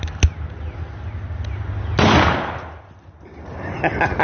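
A single gunshot from a .44 Magnum about two seconds in, its tail dying away over most of a second as the round blows apart a sack of rotted potatoes. A rapid run of short, evenly spaced sounds begins near the end.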